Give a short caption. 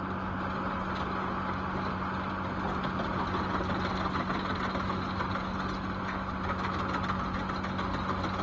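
Tractor-driven wood chipper running with the tractor's diesel engine droning steadily, a continuous mechanical rumble and hum.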